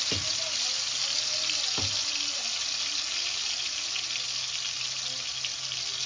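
Marinated chicken drumstick sizzling steadily in hot oil in a stainless steel wok. Two soft knocks come about one and nearly two seconds in.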